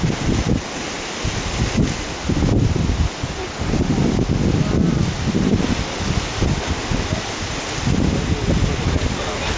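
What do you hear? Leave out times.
Ocean swell surging and breaking against rocks, with wind buffeting the microphone in irregular gusts.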